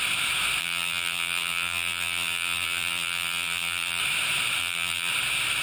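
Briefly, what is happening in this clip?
Steady rush of wind and engine noise from an HH-60 Pave Hawk helicopter in flight, picked up by a camera mounted outside on the airframe.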